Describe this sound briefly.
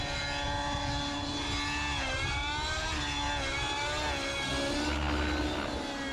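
RC nitro helicopter's O.S. 55 HZ-R two-stroke glow engine, running through a tuned Hatori pipe and driving its rotors, at a governor-held head speed.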